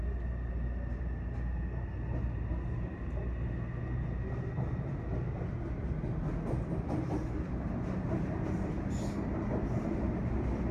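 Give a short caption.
Taipei metro train pulling out of a station, heard from inside the car: a steady low rumble with a motor whine that rises in pitch as the train gathers speed.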